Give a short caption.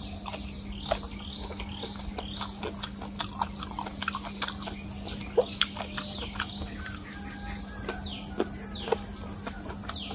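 Birds chirping in long runs of short, quickly repeated falling notes, with brief pauses between runs. Scattered soft clicks and smacks of eating with the fingers sound over it.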